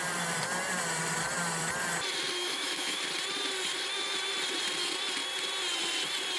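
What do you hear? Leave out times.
A hand-held rotary tool spinning up and running against the cast-iron body of a Stanley Bailey No. 5 hand plane to clean off rust, its whine wavering in pitch under load over a steady scraping rub.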